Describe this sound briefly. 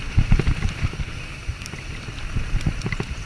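Mountain bike ridden fast down a rooty dirt trail: the bike clatters and rattles, with frequent sharp knocks as the wheels hit roots and bumps, over a steady rush of wind on the microphone.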